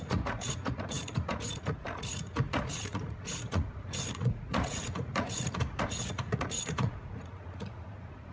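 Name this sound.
ratchet wrench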